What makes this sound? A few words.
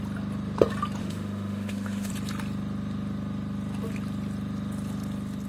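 water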